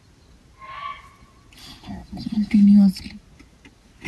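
A short, faint sambar deer alarm call about a second in, a sign that a tiger is nearby. Hushed whispering voices follow.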